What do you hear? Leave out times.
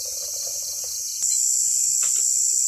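Insects chirping in a continuous high-pitched chorus.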